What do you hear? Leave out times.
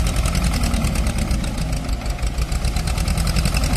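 Old Escort tractor's diesel engine running with a rapid knocking firing beat.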